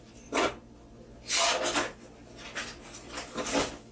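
Kit parts and packaging being handled: a sharp knock about half a second in, a burst of rustling and rubbing a second later, then smaller scrapes and a short knock near the end.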